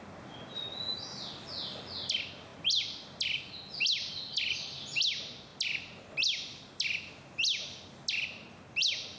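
Red pileated finch singing: a few softer, level notes, then a run of about a dozen loud, sharp whistles, each sliding steeply down in pitch, repeated a little under twice a second.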